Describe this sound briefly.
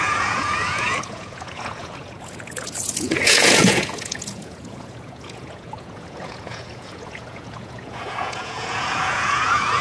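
Hand-pumped PVC suction tube drawing water and gravel from a shallow streambed.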